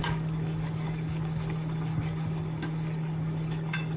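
Chicken stewing in cider in a stainless sauté pan, a steady bubbling simmer over a constant low hum. A few light clicks of a spoon against the pan come just after the start and near the end.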